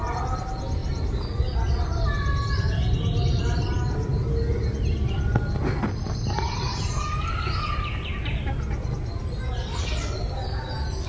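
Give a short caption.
Outdoor ambience of birds chirping in short, scattered gliding calls over a steady low rumble.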